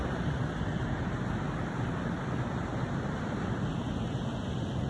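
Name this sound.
ambient noise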